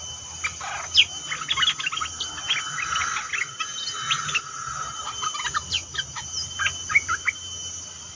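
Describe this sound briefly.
Bulbuls calling in repeated bursts of quick chirping notes, a caged decoy used to lure wild birds, over a steady high insect whine.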